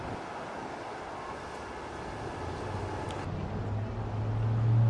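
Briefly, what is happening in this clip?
Outdoor traffic noise with no speech.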